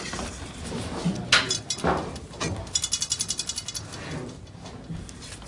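A few knocks about one and a half seconds in, then a rapid even run of ratcheting clicks, about ten a second, lasting about a second and a half.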